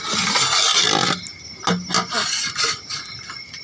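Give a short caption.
Stainless steel cup and bowls scraping and clinking as they are handled, in several bursts with a few sharp clinks. A steady high cricket trill runs underneath.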